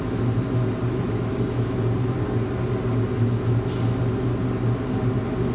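Steady low mechanical hum of running kitchen equipment, with faint light clicks about two and four seconds in.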